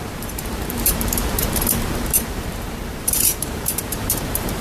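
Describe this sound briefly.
Metal wire puzzle pieces clinking and jangling against one another as they are twisted and slid apart, with many small irregular metallic clicks.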